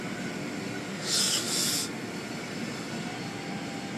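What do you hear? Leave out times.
Automatic car wash heard from inside the car: steady rushing of water and machinery.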